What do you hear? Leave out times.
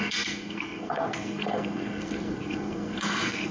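Forks clinking and scraping against dinner plates during a meal, in scattered irregular taps.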